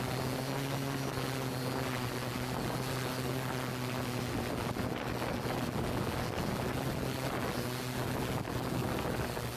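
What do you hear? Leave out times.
Multirotor drone's propellers buzzing steadily, heard through its onboard camera, with a couple of small shifts in pitch.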